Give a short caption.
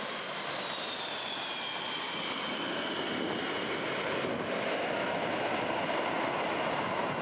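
Boeing 747's four jet engines on landing approach, passing low overhead.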